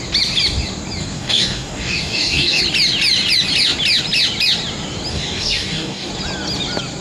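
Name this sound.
bird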